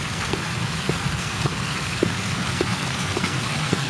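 Pool fountain's water jets splashing steadily into the basin and pool, with faint regular ticks about twice a second.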